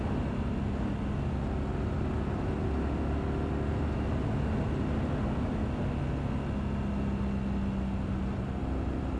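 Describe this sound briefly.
BMW R1200GS flat-twin boxer engine running under way, its note rising and falling several times with the throttle.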